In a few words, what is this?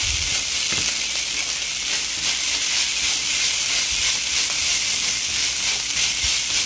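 frying rice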